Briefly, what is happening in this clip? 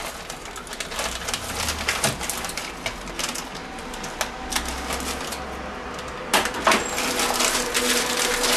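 Frozen green beans sizzling and crackling in hot clarified butter in a frying pan.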